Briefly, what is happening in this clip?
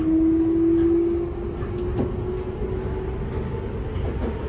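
Toei 6300-series train's Mitsubishi GTO-VVVF inverter whining as it accelerates, heard inside the car.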